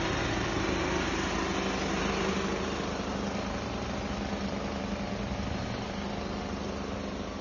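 Small engine running steadily with a low hum, driving the pump of a hose-fed disinfectant sprayer.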